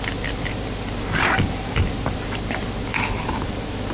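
A handful of faint clicks and light knocks from hands handling an open CB radio: fingers on the front-panel knobs, then a reach into the chassis wiring. A low, steady hum runs underneath.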